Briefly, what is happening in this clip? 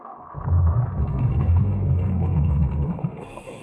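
Scuba diver breathing through a regulator underwater.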